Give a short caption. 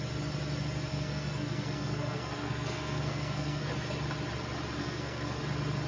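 Steady drone of factory machine tools running, a continuous low hum with several held tones that stay level throughout.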